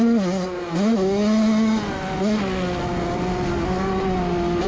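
Honda CR85's single-cylinder two-stroke engine running at high revs as the dirt bike is ridden hard; the revs dip and pick back up near the start, about a second in and again about two seconds in, then hold steady.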